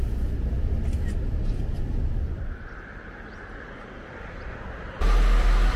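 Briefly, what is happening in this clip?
Low, steady rumble of a moving bus heard from inside its cabin.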